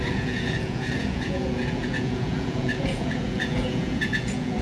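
Eastern Railway electric multiple-unit local train rolling past, its wheels giving a steady rumble on the track. Short high squeaks come every second or so.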